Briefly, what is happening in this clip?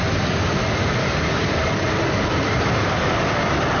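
E956 ALFA-X Shinkansen test train running past at close range: a steady rumble and rush of wheels and air with a whine of several electric tones.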